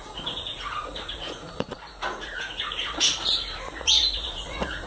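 Caged Gouldian finches giving short chirping calls, the loudest about three and four seconds in. A single sharp click a little under two seconds in.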